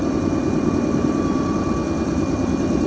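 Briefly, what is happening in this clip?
Electric commuter trains at a station platform.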